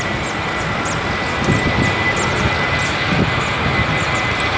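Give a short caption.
Twin CFM56-7B turbofan engines of a Boeing 737-800 on its takeoff run.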